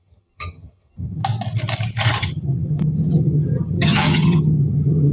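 Ice cubes poured from a bowl into a plastic cup, clattering in several bursts over a low steady rumble, after a short click about half a second in.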